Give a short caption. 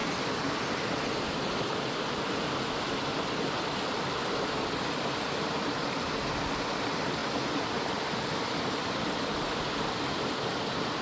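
Steady rush of a mountain stream pouring over small waterfalls and rocks.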